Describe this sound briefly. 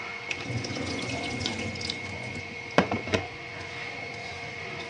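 Hands swishing and squeezing sliced shallots in a plastic bowl of salt-water brine, wet sloshing of water.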